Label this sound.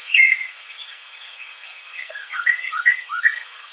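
songbird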